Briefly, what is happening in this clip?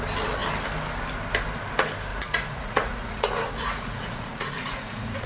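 Slotted metal spatula stirring chicken karahi in a metal karahi, knocking and scraping against the pan in sharp irregular clicks, over a steady sizzle of the cooking gravy.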